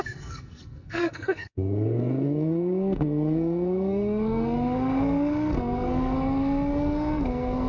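A few short cat meows, then an abrupt switch to a motorbike engine sound accelerating through the gears. Its pitch climbs and drops back at three shifts before holding steady.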